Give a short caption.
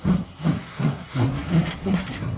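Class 41 steam locomotive 41 1150 pulling away.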